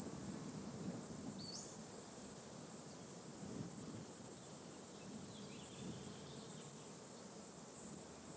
SMIP RANCH, D.R.A.P., San Mateo County, CA, USA - Forest Road I
I took an afternoon walk. Attempted to walk the whole trail but got lost. Recording on the "forest road" by Dialogue on the start of my trip.